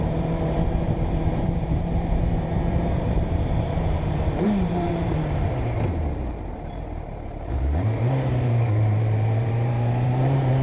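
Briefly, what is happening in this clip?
Suzuki Bandit 600 inline-four engine heard from the rider's seat.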